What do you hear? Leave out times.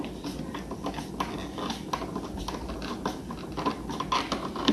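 Screwdriver tightening a wire terminal screw on a Kasa smart light switch: a run of small irregular clicks and scrapes of metal and plastic.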